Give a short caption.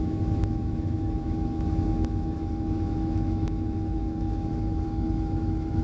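Boeing 737 jet engines heard from inside the passenger cabin as the airliner taxis: a steady low rumble with a few held whining tones above it.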